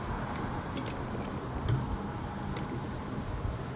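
Quartered onion pieces being dropped into a stainless steel pressure-cooker pot onto raw beef tongue: a few faint, scattered light taps, the clearest about two seconds in.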